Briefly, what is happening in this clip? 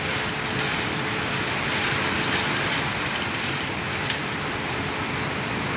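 Typhoon rain and wind outside a window.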